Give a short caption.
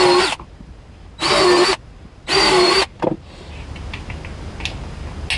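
Cordless drill run in three short bursts, driving screws to fasten the stacked layers of a wooden bending form together.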